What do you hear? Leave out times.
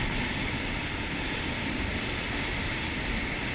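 Sea waves washing and foaming against shoreline rocks, a steady rushing of surf.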